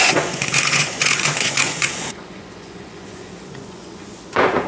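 Espresso machine steam wand frothing milk in a stainless steel pitcher, hissing and sputtering in uneven bursts for about two seconds, then stopping. After that the sound is quieter, with one sharp knock about four and a half seconds in.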